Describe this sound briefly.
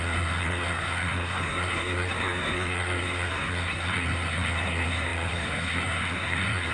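Racing kart engine running hard at race speed, heard from a camera mounted on the kart. It drones loud and steady with little change in pitch, over a dense rush of noise, and the other kart running just ahead adds its own engine sound.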